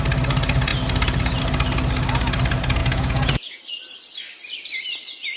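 A tractor-type engine running steadily with an even pulse, with birds chirping over it; the engine sound cuts off abruptly about three seconds in, leaving only the birdsong.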